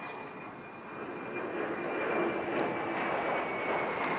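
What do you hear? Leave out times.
Twin-engine jet airliner passing overhead.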